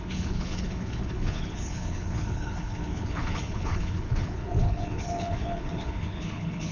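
Cabin noise of an Irisbus Cristalis ETB 18 articulated electric trolleybus under way: a steady low rumble of the running gear and body, with a few knocks and rattles around the middle.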